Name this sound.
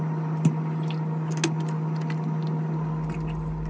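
frying pan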